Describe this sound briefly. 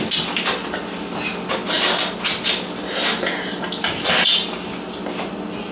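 Scattered small clicks and knocks at an irregular pace.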